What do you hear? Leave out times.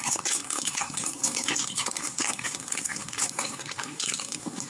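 Close-miked chewing of boiled pork and kimchi: a dense, irregular run of wet mouth clicks and smacks.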